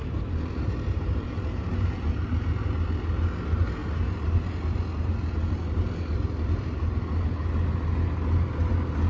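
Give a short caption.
Turbocharged six-cylinder engine of a Fordson Major tractor puller running steadily under way, its turbo open with no air intake fitted.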